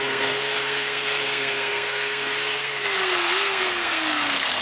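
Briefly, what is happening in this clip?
SKIL angle grinder grinding down welds on a patched sheet-steel tailgate.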